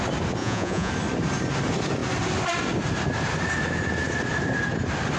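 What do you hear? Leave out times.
A moving bus, heard from inside by an open window: steady engine and road rumble.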